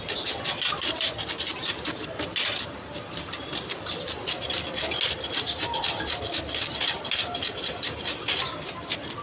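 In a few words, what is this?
fish scaling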